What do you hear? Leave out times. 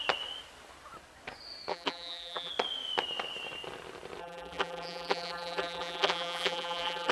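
Fireworks display: a long run of sharp bangs and crackles from bursting shells.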